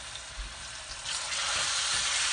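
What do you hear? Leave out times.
Stuffed chicken breasts sizzling in a little hot oil in a stainless steel frying pan.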